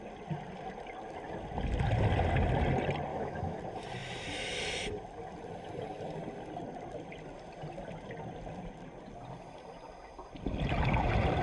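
Scuba diver breathing through a regulator underwater, two breaths: each a rumbling, gurgling rush of exhaled bubbles followed by a shorter high hiss of inhaling through the regulator.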